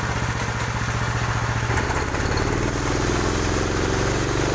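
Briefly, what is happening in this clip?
A portable band sawmill's engine running steadily.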